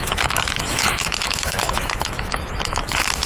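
Foil ration packets crinkling and crackling in irregular bursts as a hand rummages among them and pulls one sachet out of the box.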